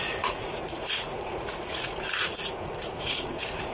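A string of faint, irregular rustles and light scrapes from a cardboard box of myrrh incense sticks being handled and a stick being drawn out of it.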